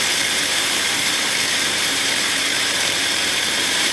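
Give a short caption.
Old Vitek electric chopper running steadily, grinding dried apple slices into powder, with a high whine above the grinding noise.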